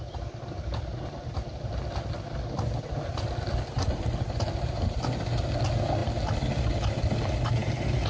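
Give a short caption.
Plastic barrel and tarp dragged on a rope over asphalt behind a walking draft horse.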